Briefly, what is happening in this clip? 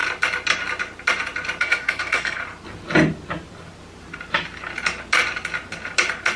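Metal nut and washer clicking and clinking as they are turned by hand on a threaded leveling post under a sewing machine's flatbed table. The clicks come in irregular quick runs.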